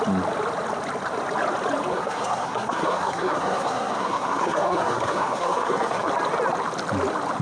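Shallow floodwater running, with steady splashing from legs wading through it.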